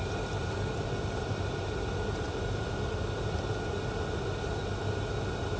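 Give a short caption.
A few clicks and knocks.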